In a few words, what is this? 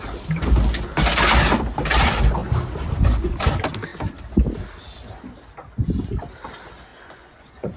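wind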